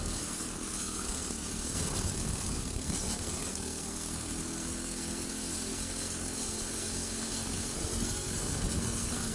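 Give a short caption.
Briggs & Stratton four-stroke kart engine running at racing load, its pitch rising and falling as the revs climb on the straights and drop into the corners, with wind hiss over the onboard camera.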